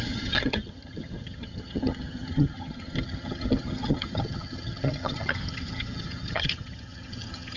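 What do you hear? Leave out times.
Underwater sound picked up by a diver's camera: irregular sharp clicks and knocks over a gurgling water background.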